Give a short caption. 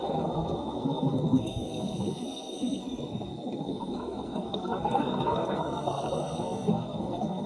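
Scuba diver breathing through a regulator underwater.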